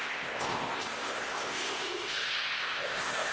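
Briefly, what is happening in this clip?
Rink sound of an ice hockey game in progress: a steady, loud wash of noise with a few sharp clacks from play on the ice.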